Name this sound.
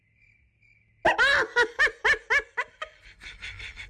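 cricket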